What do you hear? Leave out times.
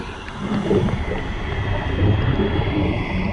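Muffled, low underwater rumble heard through a diver's camera.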